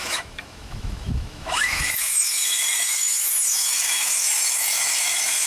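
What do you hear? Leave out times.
Makita plunge track saw running along its guide rail, cutting through deck boards to trim their ends. It runs in three long stretches with two short pauses, a steady motor whine under the cutting noise.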